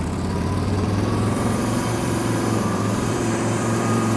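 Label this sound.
tractor engine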